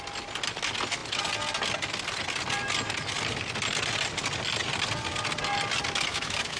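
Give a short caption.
Horse-drawn cart rattling along a lane: a continuous clatter of the wooden wheels and cart body, with hooves on the road.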